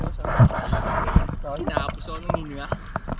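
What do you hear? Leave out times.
Sea water splashing and sloshing around a camera at the water's surface as men wade chest-deep, with men's voices.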